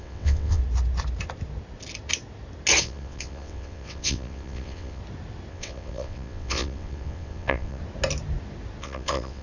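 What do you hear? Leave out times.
Small metal parts of an engine model kit handled and fitted by hand: scattered light clicks and taps of metal on metal.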